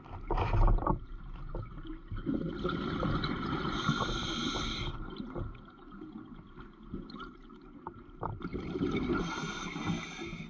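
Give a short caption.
Scuba diver breathing through a regulator underwater.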